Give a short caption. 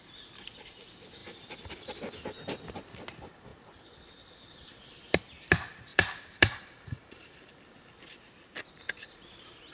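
Wooden baton knocking on the spine of a bushcraft knife, driving the blade down through a piece of wood to split it. The knocks are sharp and come in bursts.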